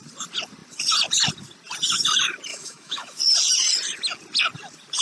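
Dry straw and sticks of a stork nest rustling and crackling in irregular bursts as hands move through it.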